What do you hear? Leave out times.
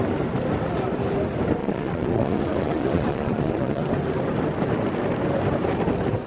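Choppy, wind-driven river waves splashing and breaking against the shore, with wind buffeting the microphone.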